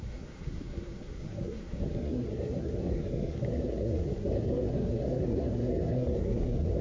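Wind buffeting a helmet camera's microphone, mixed with the rumble of mountain bike tyres and the bike rattling over a dirt trail. It steps up about one and a half seconds in and grows louder as the bike picks up speed.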